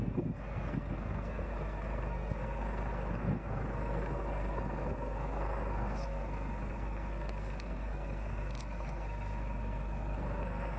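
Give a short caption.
Scania P340 gas-powered garbage truck's engine idling steadily, with a thin steady tone over the low running sound.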